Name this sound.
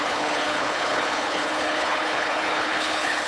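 table saw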